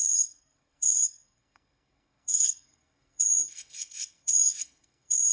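Young hand-reared songbird begging for food: short, high-pitched, loud calls repeated about once a second, six in all, with fainter calls between them in the second half.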